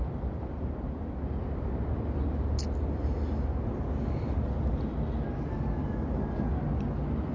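Steady low outdoor rumble, with a single sharp click about three seconds in.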